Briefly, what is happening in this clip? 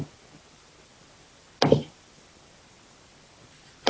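Sharp clicks from a computer being worked, in three short groups.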